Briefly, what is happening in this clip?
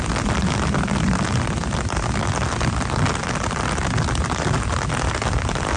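Steady rain falling in a thunderstorm, a dense patter of drops over a constant low rumble.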